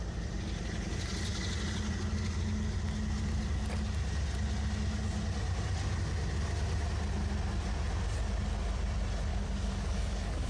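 Norfolk Southern diesel freight locomotives passing close by, their engines making a steady, heavy low drone. A brief high hiss comes near the end.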